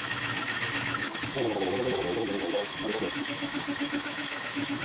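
A slitting saw cutting a slot in a metal clamping block on a Holbrook C8 centre lathe, running slowly in back gear. There is a steady machine hum with a regular pulsing, and a wavering squawk from the cut comes in about one and a half seconds in and lasts about a second.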